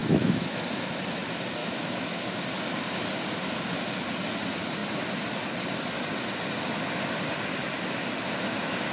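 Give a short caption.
Chitrakoot Falls on the Indravati River, a wide 90-metre waterfall, giving a steady rushing roar.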